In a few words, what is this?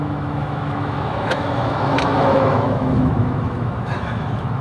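ratchet wrench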